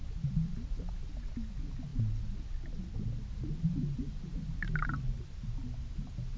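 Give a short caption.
Muffled underwater rumble of water moving around a submerged camera, with a few faint clicks.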